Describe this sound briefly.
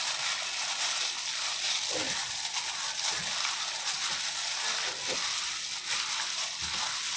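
Gloved hand tossing a julienned cucumber salad in mayonnaise dressing in a glass bowl.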